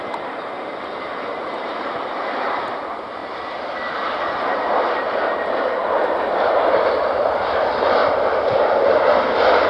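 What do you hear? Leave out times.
Jet airliner engines roaring as a Jet2 Airbus A321 touches down and rolls out on the runway.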